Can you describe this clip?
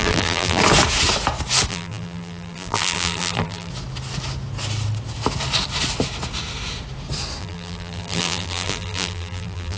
Sound effects > Objects / House appliances
Opening Envelope Letter Mail
Standard business envelope being opened, and then enclosed paper document removed, unfolded, and ultimately crumpled up.